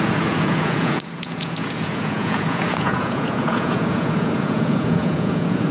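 Steady outdoor background hiss. A sharp click comes a little over a second in, then a few faint ticks.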